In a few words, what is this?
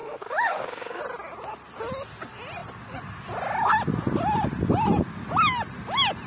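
puppy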